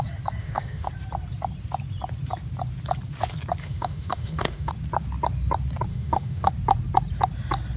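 A dog panting rapidly and evenly, about four short breaths a second.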